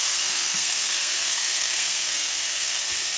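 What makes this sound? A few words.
frying food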